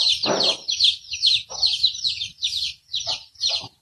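Birds chirping: a quick, steady string of short high chirps, several a second, with a few fainter lower calls among them.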